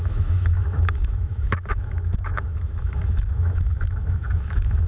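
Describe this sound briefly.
Windsurf board planing over chop, heard through a boom-mounted camera: wind buffets the microphone in a steady low rumble, with rushing water and spray and frequent small slaps and ticks of water against the board and camera.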